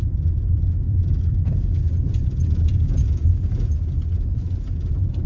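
A car driving over a rough, bumpy road, with a steady low rumble and light scattered rattling and jangling over it.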